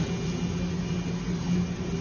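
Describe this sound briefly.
Steady low hum of kitchen equipment.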